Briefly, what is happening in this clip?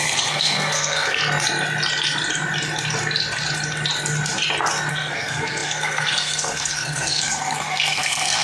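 Batter-coated chicken pieces, freshly added, deep-frying in hot oil in a kadhai: a steady sizzle with scattered crackles. A low steady hum runs underneath.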